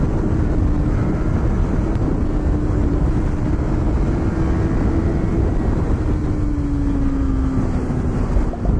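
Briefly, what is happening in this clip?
Honda CBR1000RR's inline-four engine droning at a steady highway cruising speed under heavy wind rush on the microphone.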